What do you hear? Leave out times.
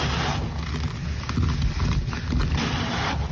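Gritty cleaning powder wetted with lime Ajax liquid being squeezed and mixed by a rubber-gloved hand: irregular crunching and scraping.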